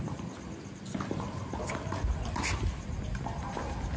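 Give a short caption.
Footsteps and scattered light taps on a hard tennis court, irregular and spread out.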